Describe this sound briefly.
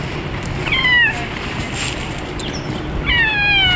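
Domestic cat meowing repeatedly: about five squeaky calls, each falling in pitch.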